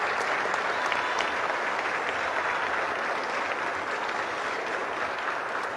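A crowd of people clapping steadily, easing off a little near the end.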